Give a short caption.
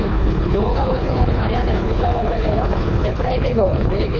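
A voice, wavering in pitch like singing, runs throughout over a steady rush of wind and motorcycle riding noise.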